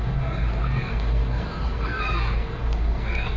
瀨南街16巷, Yancheng Dist., Kaohsiung City - In the square
In the square, Air conditioning and air conditioning noise, Child on the square
Binaural recordings, Sony PCM D100+ Soundman OKM II
Yancheng District, Kaohsiung City, Taiwan, 30 March 2018